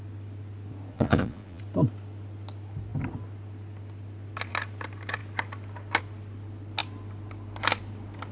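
Scattered clicks and light knocks as the metal parts of a WE Desert Eagle airsoft gas pistol are handled and fitted together, over a steady low electrical hum.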